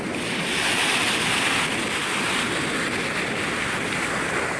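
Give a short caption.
Small ocean waves washing in over sandy shallows at the shoreline.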